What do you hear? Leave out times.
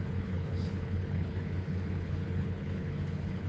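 Jet airliner cabin noise while taxiing.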